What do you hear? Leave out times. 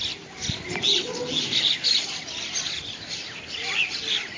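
A large flock of mynas calling all at once: continuous overlapping chattering and squawking that swells and dips.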